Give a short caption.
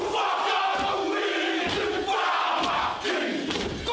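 A Māori haka: a group of men chanting and shouting in unison, with low thumps from stamping feet and slapping between the shouted phrases.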